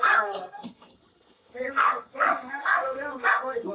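A dog barking repeatedly, in two bouts: one at the start, then after a pause of about a second a run of barks that carries on.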